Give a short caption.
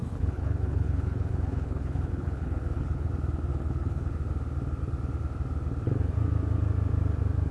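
Motorcycle engine running as the bike rides slowly through city traffic, a steady low hum.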